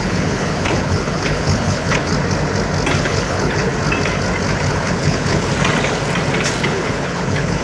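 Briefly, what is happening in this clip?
JG100S wheeled mini excavator's diesel engine running steadily under working load, with scattered knocks, scrapes and clatter from the bucket digging into dirt and brush debris.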